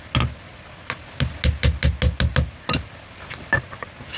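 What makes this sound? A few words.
hammer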